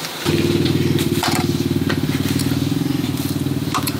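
A small engine running steadily, cutting in suddenly about half a second in and easing off slightly, with a couple of sharp clicks over it.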